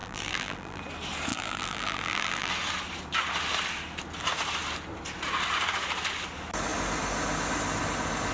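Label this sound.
concrete pump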